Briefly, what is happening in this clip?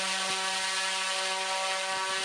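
T-Motor U13 100kV brushless motor spinning a 29-inch three-blade carbon propeller at full throttle: a steady, unwavering drone with a strong low hum and a stack of whining overtones over a rush of air from the prop.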